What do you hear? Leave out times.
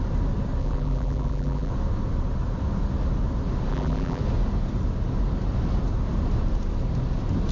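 A car driving in strong storm wind, heard from inside the car: a steady low rumble of road and wind noise.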